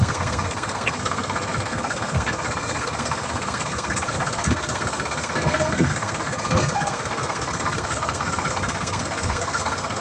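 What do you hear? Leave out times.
Diesel engines of a tractor and a backhoe loader running steadily, with scattered low knocks and thumps.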